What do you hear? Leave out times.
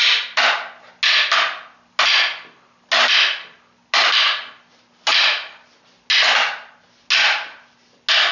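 Hard wooden clacks of training sticks striking each other in partner drills.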